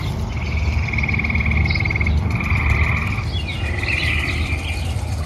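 Frogs calling: a chorus of pulsed trills, each lasting about a second, one after another, with a few short higher chirps and a low steady rumble underneath.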